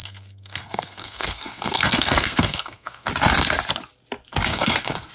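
Plastic toy-package wrapper crinkling and crumpling as it is handled and opened, in four irregular bursts of crackle with short pauses between them.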